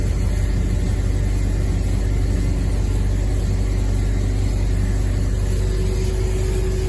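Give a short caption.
QD-600SA copper wire granulator (cable recycling machine) running steadily, its motors, crusher and separator making a loud continuous drone with a deep hum.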